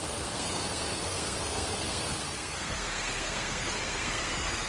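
Waterfall rushing steadily as white water tumbles over rocks.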